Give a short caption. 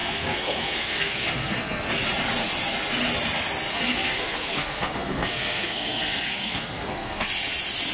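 Automatic vertical bottle packing machine running.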